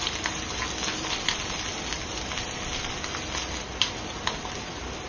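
Sliced shallots and curry leaves sizzling faintly in hot oil in a kadai, with scattered small crackles, as they are tempered and stirred with a wooden spatula.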